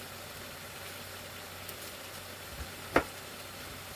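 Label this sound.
frying pan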